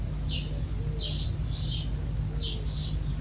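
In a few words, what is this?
bird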